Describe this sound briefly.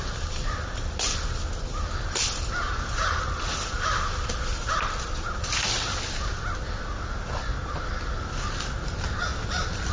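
Crows cawing over and over throughout.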